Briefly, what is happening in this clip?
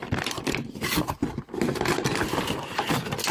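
Action-figure cardboard box being opened by hand: the flap is folded back and the packaging handled and rubbed, giving irregular scraping and crinkling rustles.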